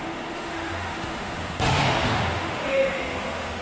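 A single loud smack of a volleyball being hit or landing, about two seconds in, with a short echo from the hall. Near the end a voice calls out.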